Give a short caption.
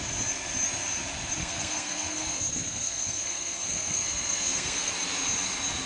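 SY141HR agricultural hexacopter's six rotors in flight.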